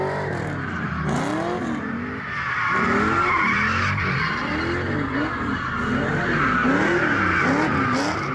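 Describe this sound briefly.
A car's engine revving up and down over and over while its tyres squeal and spin on asphalt as it does donuts. The squeal and engine run on throughout, with no let-up.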